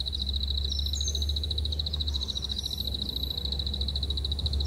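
A small animal's steady, rapidly pulsing high-pitched trill, with a low rumble underneath.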